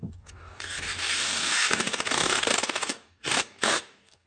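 DeWalt cordless impact driver hammering the thermostat housing bolts tight: one long run of about two seconds, then two short bursts.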